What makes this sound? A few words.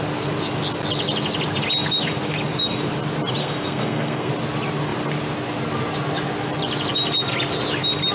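songbird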